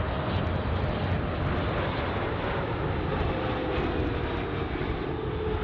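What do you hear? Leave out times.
Jet airliner's engines running as the aircraft comes in to land past the listener, a loud steady rumble with an engine whine that slides slowly down in pitch as it goes by.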